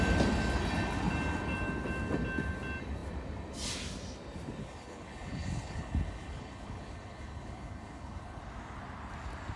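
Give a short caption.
Grade-crossing bell ringing.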